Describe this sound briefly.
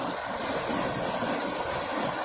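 Creek water rushing and tumbling over rocks, a steady, even rush.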